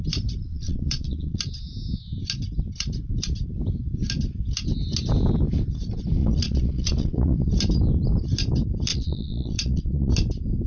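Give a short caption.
Hand sheep shears snipping through a sheep's fleece.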